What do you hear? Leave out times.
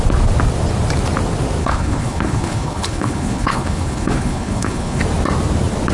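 A tennis ball being struck by a racket and bouncing on a hard court.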